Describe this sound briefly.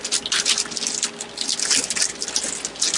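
Packaging crinkling and rustling in quick, irregular crackles as a football helmet is handled.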